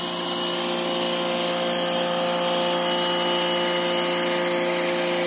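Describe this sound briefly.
Greenworks GPW1702 1700 PSI electric pressure washer running steadily, its motor and pump humming at a constant pitch under the hiss of the water jet spraying onto concrete decking.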